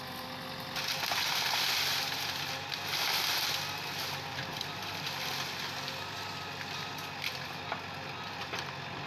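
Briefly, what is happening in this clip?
JCB backhoe loader's diesel engine running steadily under load as its backhoe arm pushes into a clump of bamboo. The stalks crack and splinter in bursts.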